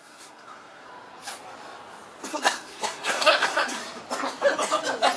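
People blowing hard into balloons: a series of short, forceful puffs of breath with strained, grunting voice sounds, starting about two seconds in and growing louder.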